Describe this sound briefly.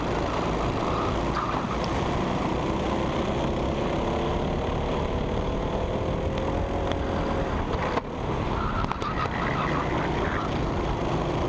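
Go-kart engine at racing speed, heard onboard. Its pitch climbs steadily along each straight and drops back into the corners, several times over, with other karts running close by.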